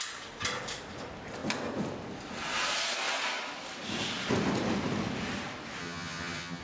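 Handling noise from work at a lift landing-door sill: a few sharp clicks and knocks about half a second in, then two longer rushing, scraping noises.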